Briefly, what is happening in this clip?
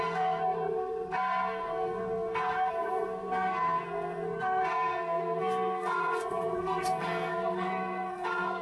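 Church bells ringing.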